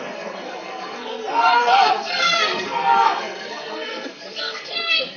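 Voices shouting and calling at a football match, over background chatter, with the loudest shouts about one to three seconds in.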